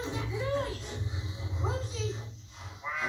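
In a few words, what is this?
television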